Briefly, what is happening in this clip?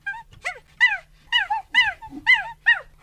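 A run of animal calls.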